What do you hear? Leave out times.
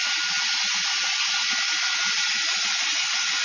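Horizontal band sawmill blade cutting lengthwise through a large squared timber.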